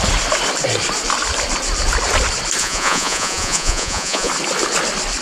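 Shallow river water splashing around a person's legs as he wades over a pebble bed, over the even hiss of the flowing river.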